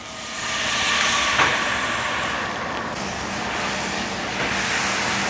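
Cold heavy cream poured into a hot butter-and-flour roux in a cast-iron skillet, sizzling with a steady hiss that builds in the first second, then whisked in with a silicone whisk.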